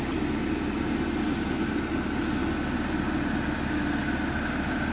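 BMW M4's twin-turbo inline-six idling warm: a steady low hum heard from inside the cabin.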